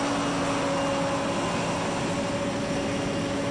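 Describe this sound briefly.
John Deere 9500 combine's 235-horsepower diesel engine running steadily.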